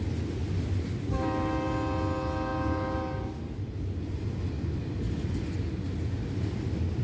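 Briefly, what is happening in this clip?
Autorack freight cars rolling past close by: a steady, loud, low noise of steel wheels running on the rails.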